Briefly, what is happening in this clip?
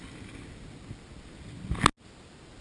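A snow sled sliding over packed snow.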